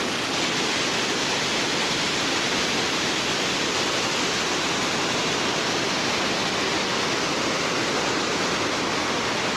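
The Nantahala River rushing over rock ledges and boulders in whitewater rapids: a loud, steady rush of water that holds even throughout.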